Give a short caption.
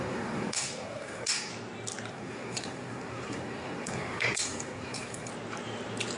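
Close-up eating sounds of a person working through a seafood boil.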